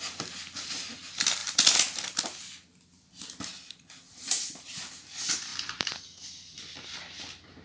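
Knife slitting the packing tape on a small cardboard box, with tape ripping and cardboard scraping and rustling in uneven strokes and clicks, loudest about one to two seconds in.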